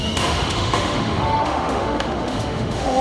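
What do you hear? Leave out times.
Badminton rackets striking a shuttlecock in a doubles rally.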